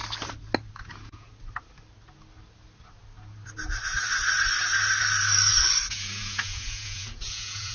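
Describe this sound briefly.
Air hissing at a car tyre's valve stem as it is worked.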